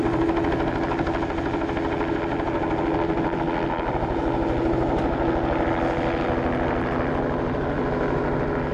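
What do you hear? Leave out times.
Bell 206-series turbine helicopter flying low and close, its steady turbine whine over a rapid, even beat from the rotor blades.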